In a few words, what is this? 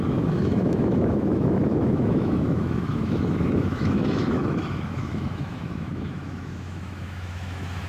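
diesel engine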